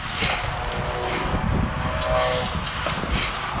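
Wind buffeting the microphone, with the rooftop tent's canvas rainfly rustling as it is spread and pulled over the tent.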